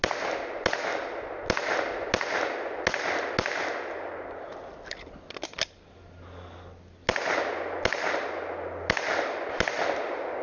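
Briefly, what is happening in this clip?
Glock 34 9mm pistol firing rapid shots, each with a short trailing echo.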